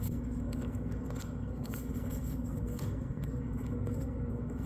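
2022 Bowman baseball cards being flicked through by hand, one moved behind another: soft card-on-card sliding with a few sharp little clicks. A louder rustle starts near the end.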